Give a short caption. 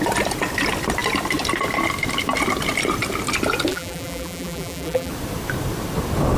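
Water poured from a glass collection bottle into a tall graduated cylinder, splashing steadily with a ringing pitch that rises as the cylinder fills.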